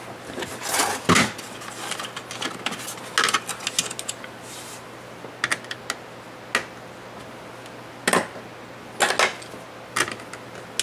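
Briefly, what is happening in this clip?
Irregular clicks, taps and light rattles of an HP Stream 13 laptop's plastic case and metal-shielded parts being handled and pried during disassembly.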